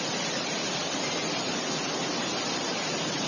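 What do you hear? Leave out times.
Floodwater rushing in a torrent down a street, loud and steady.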